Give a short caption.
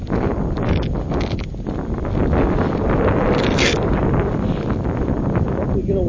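Footsteps in crampons crunching into firm snow, with sharp clicks now and then, over a low rumble of wind on the microphone.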